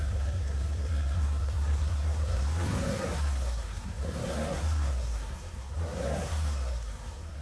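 1979 Porsche 911SC's air-cooled flat-six, breathing through open velocity stacks, idling steadily, then revved in three short throttle blips about a second apart starting some two seconds in.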